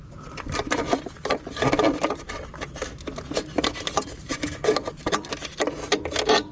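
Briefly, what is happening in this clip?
Hands working inside an e-bike frame's battery compartment, tugging at a snap-fit plastic guard plate and its cabling.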